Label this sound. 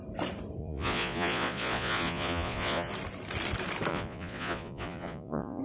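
plastic bag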